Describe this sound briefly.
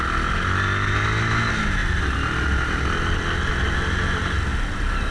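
Riding on a motorcycle, heard from a camera mounted on the bike: a steady low engine rumble under wind and road noise.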